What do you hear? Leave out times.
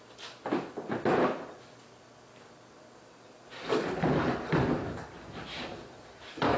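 Bangs and clatter of a large riveted aluminum panel being handled and moved.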